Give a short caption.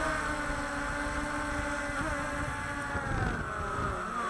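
Radio-controlled model aircraft's motor and propeller running steadily in flight, heard from an onboard camera with wind rumble on the microphone.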